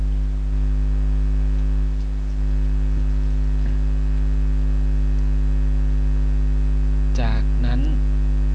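Steady electrical mains hum at about 50 Hz with its overtones, picked up on the recording. A short vocal sound comes about seven seconds in.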